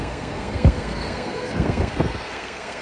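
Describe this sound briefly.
Steady low background rumble at an airport entrance.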